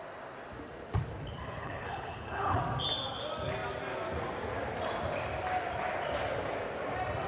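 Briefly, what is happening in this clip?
Volleyball rally in a large, echoing gym.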